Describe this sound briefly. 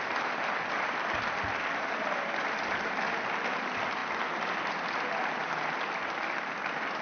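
A large audience applauding steadily, a continuous even clatter of many hands clapping.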